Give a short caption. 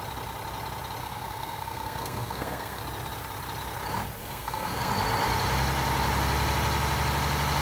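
1998 Mack CH613 tractor's diesel engine heard from inside the cab.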